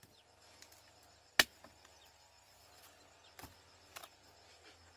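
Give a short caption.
About ten sharp, irregularly spaced chopping knocks.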